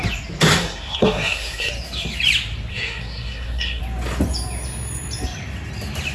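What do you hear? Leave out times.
Birds chirping and calling in short notes.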